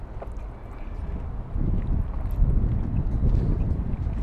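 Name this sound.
wind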